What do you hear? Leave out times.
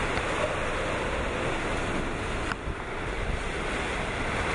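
Typhoon eyewall wind and heavy rain.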